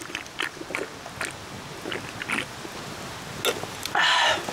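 A person drinking from a can of energy drink: soft gulps and swallows. Near the end come a couple of sharp clicks and a short, louder breathy rush as the drinking stops.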